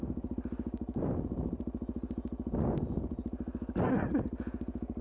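Suzuki DR-Z400SM's single-cylinder four-stroke engine idling with an even, pulsing beat of about ten strokes a second. It rises in a few short swells, the loudest about three and a half seconds in.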